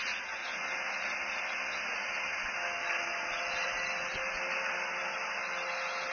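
Garbage compactor truck running: a steady hiss with a faint hum underneath.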